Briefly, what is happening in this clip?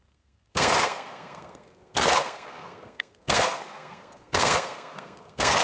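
9 mm Glock pistol firing single shots, nine in all.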